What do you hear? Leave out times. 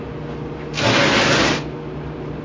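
Heavy forge body of aerated concrete blocks in a steel frame being slid and turned by hand on a wooden board: four scraping shuffles.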